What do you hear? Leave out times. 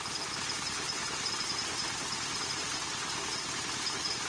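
Paddy threshing machine running steadily, driven by its small diesel engine, while bundles of rice stalks are fed into the threshing drum. A faint steady high whine sits above the machine noise.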